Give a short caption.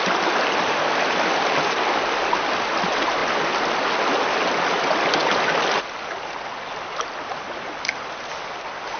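Rushing creek water, a steady hiss of flowing whitewater.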